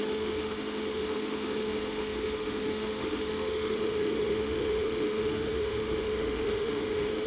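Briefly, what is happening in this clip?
Belt grinder running steadily, a constant hum over an even hiss, while a small brass handle guard is ground against its abrasive belt.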